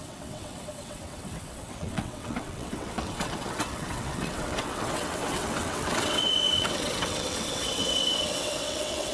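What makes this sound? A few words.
steam locomotive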